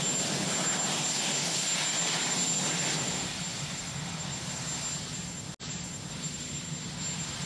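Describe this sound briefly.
Marine One, a Sikorsky VH-3D Sea King helicopter, running its twin turboshaft engines on the ground: a steady drone with a thin high whine.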